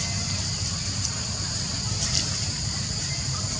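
Outdoor ambience: a steady high drone of insects over a low rumble, with a few faint clicks.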